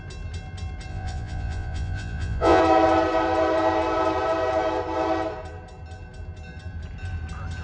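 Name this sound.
train horn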